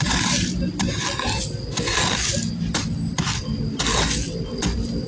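A short-handled metal hoe chopping into dry, hard earth: about eight sharp strikes at irregular intervals of roughly half a second to a second, some followed by the short scatter of loosened soil clumps.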